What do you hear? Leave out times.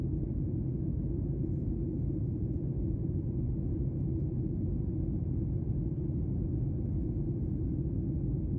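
Steady, loud cabin noise of a Boeing 737-8 airliner in flight, heard from a window seat: a deep rumble of the engines and the airflow over the fuselage.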